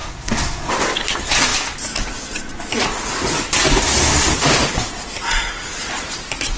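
Trading cards being handled and slid one off another, a run of soft scratchy shuffles and light clicks, with a sharper snap a little past halfway.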